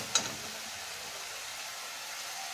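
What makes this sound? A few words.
spatula stirring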